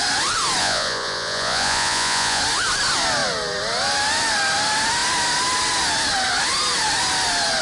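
GEPRC Cinelog 35 cinewhoop drone's motors and ducted propellers whining, heard from the drone itself. The pitch swings with the throttle, dropping twice (about a second in and about three and a half seconds in) as the motors ease off, then climbing again.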